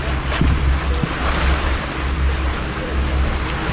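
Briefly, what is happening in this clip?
Sea waves washing onto a pebble beach.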